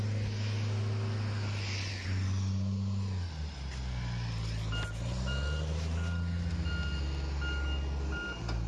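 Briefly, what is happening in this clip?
Heavy diesel truck engine running.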